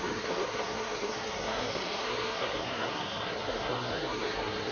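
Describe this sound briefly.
Metro train running, heard from inside the passenger car.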